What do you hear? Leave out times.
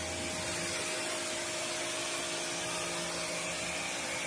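WAP Combate 2600 pressure washer with a 2100 PSI induction motor running steadily under load, its water jet hissing against the floor.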